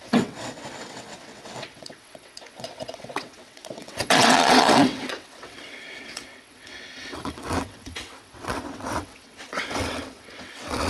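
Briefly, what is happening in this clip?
Razor carpet knife cutting through carpet and its backing around a nailed-down patch, in a series of irregular scraping strokes.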